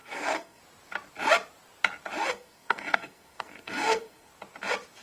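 A hand file drawn along the fret ends at the edge of a guitar fretboard, about eight or nine separate strokes at an uneven pace: dressing the fret ends flush with the fingerboard edge.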